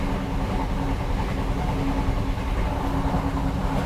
train from munich to zurich, near buchloe
recorded june 7, 2008. - project: "hasenbrot - a private sound diary"